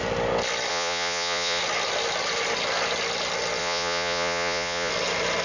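Electric-motor-driven chaff cutter (trash cutter) running loud and steady, its blades chopping green leafy stalks being fed into the chute. The low rumble drops away about half a second in.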